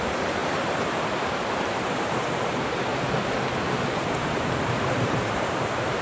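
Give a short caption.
Fast whitewater of the Upper Sacramento River rushing over rocks in a riffle: a steady, even hiss.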